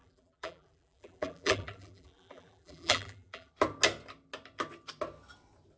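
Irregular sharp knocks and clicks of a motorcycle tyre lever prying a plastic cooling fan off the shaft of an air compressor's electric motor, the fan shifting on the shaft as it is worked loose.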